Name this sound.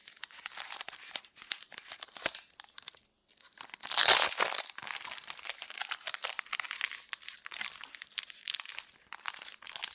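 pack wrapper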